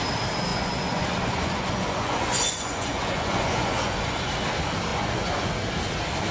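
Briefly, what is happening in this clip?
Freight train of hopper cars rolling past close by, a steady loud rumble and clatter of wheels on the rails.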